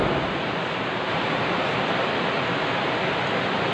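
Steady hiss of background noise in a pause between spoken passages, with a brief low bump just after the start.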